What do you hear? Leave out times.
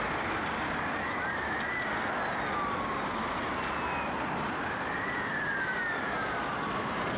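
Steady noise of passing road traffic, tyres and engines.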